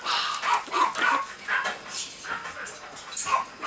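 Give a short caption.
Young blue-and-gold macaw calling in short, low yelps and grunts while it plays, with newspaper crinkling under its feet and flapping wings.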